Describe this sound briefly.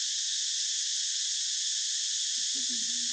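Steady, high insect chorus, an unbroken even drone.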